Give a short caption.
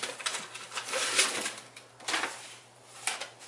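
Crumpled brown packing paper rustling and crinkling as hands dig through a cardboard box, in irregular crackles with a few sharper clicks.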